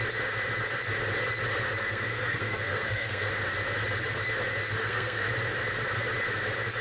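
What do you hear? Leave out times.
Harsh noise wall: a loud, unchanging wall of distorted static with a steady high tone and a low drone running through it.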